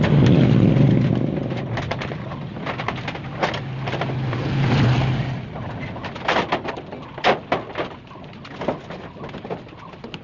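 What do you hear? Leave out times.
Long-span corrugated metal roofing sheets being shifted and laid on a roof.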